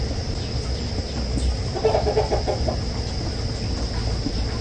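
A chicken clucking: a short quick run of clucks about two seconds in, over a steady high insect drone.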